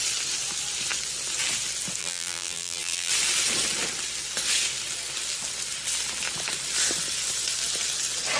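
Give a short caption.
Meat sizzling on a barbecue grill: a steady frying hiss that swells and eases, with scattered crackles and pops.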